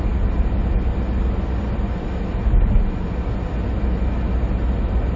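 Cabin noise of a 2020 SsangYong Rexton Sports pickup's 2.2-litre diesel and tyres cruising on the highway: a steady low rumble, with a single low thump about two and a half seconds in.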